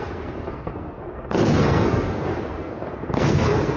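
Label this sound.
firework cake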